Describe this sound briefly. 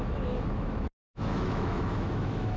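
Loud wind rumble buffeting the microphone aboard a moving tour boat, mixed with the boat's engine noise.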